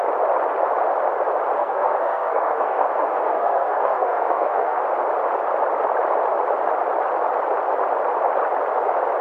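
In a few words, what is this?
noise drone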